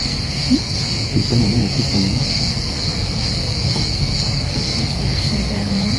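Steady, high-pitched chirring of insects over a low, even rumble.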